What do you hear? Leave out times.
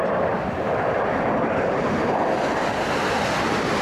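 Eurofighter Typhoon's twin Eurojet EJ200 turbofans on landing approach with the gear down, a loud steady jet noise.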